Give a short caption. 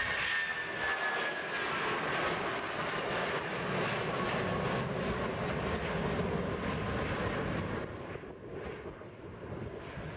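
Boeing 757 taking off.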